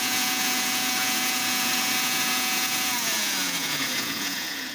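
Sumeet MI 1995 mixer grinder running at speed, grinding fennel seeds to powder in its tall jar. About three seconds in it is switched off and the motor's whine falls in pitch as it spins down.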